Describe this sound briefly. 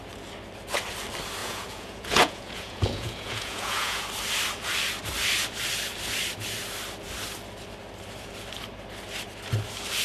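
Folded paper towel wiped back and forth across a smooth table top wet with sprayed-on cleaner.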